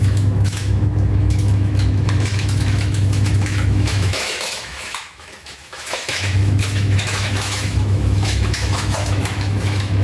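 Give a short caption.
Washing machine running a wash: a steady motor hum with the churn of water and clothes.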